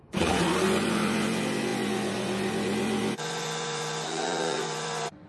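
Harbor Freight jigsaw running as it cuts a speaker hole in a wooden baffle board: a steady motor whine with cutting noise that starts about half a second in. The pitch jumps abruptly a little past halfway and wavers briefly, and the sound stops suddenly shortly before the end.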